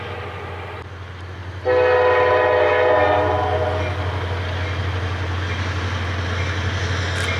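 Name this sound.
locomotive horn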